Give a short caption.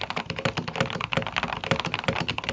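Fast, continuous typing on a tenkeyless mechanical keyboard: a dense, unbroken stream of keystrokes.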